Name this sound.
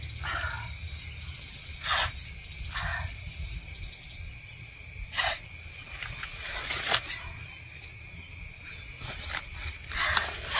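outdoor ambience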